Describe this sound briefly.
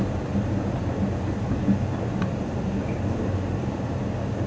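Amtrak Coast Starlight passenger train running along the track: a steady rumble of wheels on rail with a low hum.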